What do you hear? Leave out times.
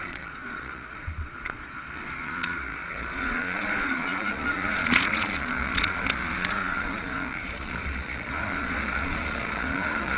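Yamaha YZ250F four-stroke single-cylinder motocross engine racing, its revs climbing and dropping again and again through the gears. Wind rushes steadily over it.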